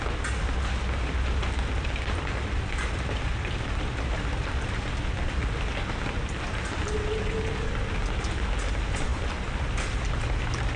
berlin, friedelstraße: unter markise - the city, the country & me: in front of a café
under the awning of the café
the city, the country & me: july 7, 20122
99 facets of rain